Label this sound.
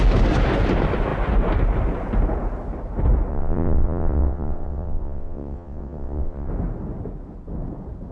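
thunder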